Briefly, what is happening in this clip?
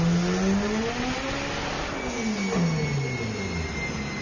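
A tuned hatchback's engine running on a chassis dynamometer. It holds a steady speed.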